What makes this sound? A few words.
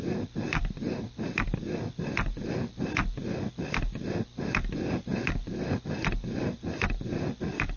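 wheel mechanism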